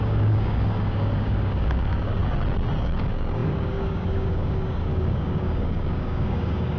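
Steady cabin noise of a Cessna Citation CJ3's twin Williams FJ44 turbofan engines with a low hum, heard from inside the jet as it rolls along the runway.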